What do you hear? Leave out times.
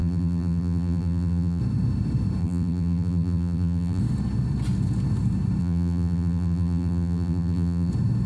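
Boeing 757 jet engines at takeoff thrust, heard inside the cabin over the wing: a loud, steady low rumble as the airliner lifts off and climbs.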